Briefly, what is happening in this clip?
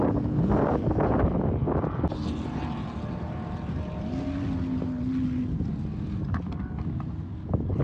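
Off-road race car engine revving hard, its pitch climbing in each gear and dropping at each shift, again and again.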